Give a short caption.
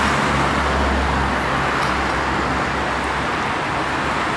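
City road traffic.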